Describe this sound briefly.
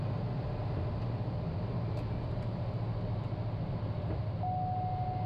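Single turboprop engine and propeller of a Cessna 208 Caravan running steadily, heard inside the cockpit as the aircraft rolls along a wet runway.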